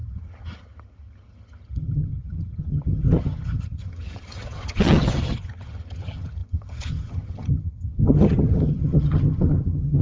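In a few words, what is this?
wind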